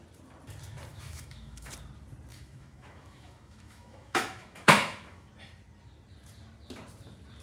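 Two sharp knocks about half a second apart, a little after the middle, the second louder and ringing briefly, amid a few faint clicks.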